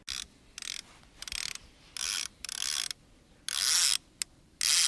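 Fishing reel being cranked in short bursts, about eight spurts of whirring and clicking from the gears with brief pauses between them.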